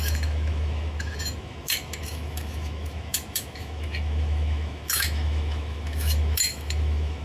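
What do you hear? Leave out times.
Miniature stainless-steel cups and pots from a toy kitchen set clinking and tapping as they are handled and set down on a concrete floor.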